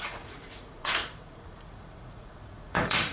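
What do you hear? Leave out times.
A metal airbrush and its plastic case handled by gloved hands.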